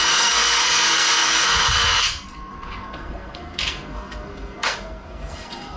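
Electric drill running steadily at full speed with a high whine, stopping abruptly about two seconds in; a few light clicks and knocks follow.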